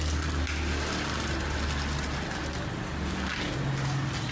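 A steady low motor-like hum that shifts to a slightly higher pitch about three and a half seconds in, with a few faint clicks.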